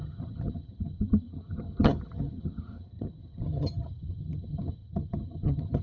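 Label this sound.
handling noise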